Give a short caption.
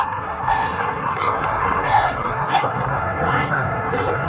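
Birds calling outdoors: many short whistled chirps that sweep up or down in pitch, with a few quick warbling calls, over a steady low hum.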